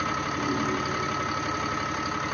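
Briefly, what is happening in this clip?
DAF LF45 truck diesel engine idling steadily with a constant high whine.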